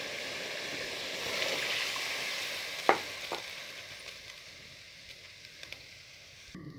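Chicken pulao masala sizzling in an aluminium pot, a steady hiss that slowly fades. A steel ladle clinks against the pot twice a little past halfway. The sizzle cuts off near the end.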